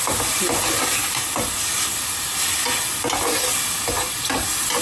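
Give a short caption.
Sliced mushrooms sizzling in oil in a metal pan, with a steady frying hiss.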